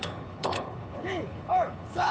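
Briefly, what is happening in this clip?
Irregular sharp metal clanks and knocks from work on a steel drilling derrick.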